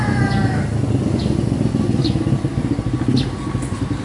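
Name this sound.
vehicle engine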